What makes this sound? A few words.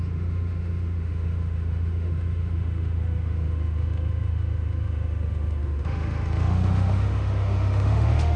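tractor engine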